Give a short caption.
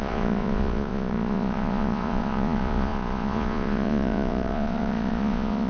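Toyota MR2 race car engine at racing revs, heard from inside the cockpit over road and wind noise.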